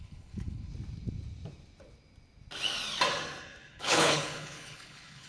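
Cordless drill running in two short bursts against steel hollow-section roof framing, about two and a half seconds in and again a second later; the second burst is the louder. Low knocks come first.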